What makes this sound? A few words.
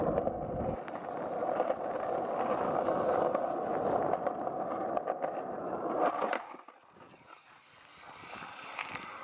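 wheels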